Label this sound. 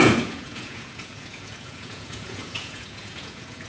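room tone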